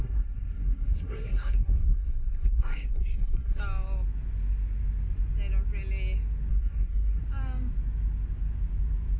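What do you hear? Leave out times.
Steady low rumble of a van on the move, heard inside the cab, with a woman's voice in short bursts over it.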